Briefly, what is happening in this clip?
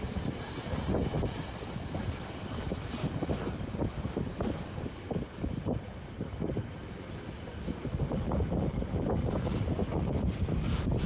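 Container freight train's wagons rolling past, the wheels clattering and knocking irregularly over the track.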